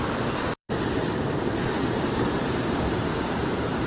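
Steady rushing of a river's flowing water, a plain even noise with no distinct events. The sound cuts out completely for a split second just before a second in, then resumes unchanged.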